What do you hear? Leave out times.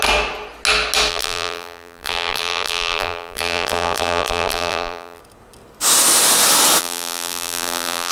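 Hand hammer striking hot steel tong jaws on an anvil, in runs of several blows with short pauses, the anvil ringing with each strike.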